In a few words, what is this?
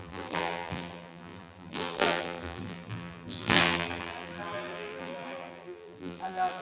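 squash ball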